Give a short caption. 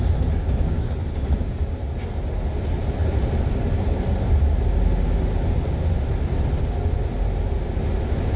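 MAN A95 Euro 5 double-decker bus driving along, heard from inside the cabin.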